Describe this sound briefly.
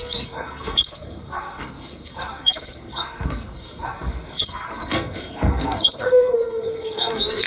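Female canary calling.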